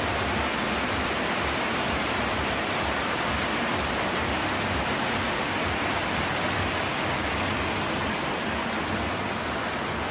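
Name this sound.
rain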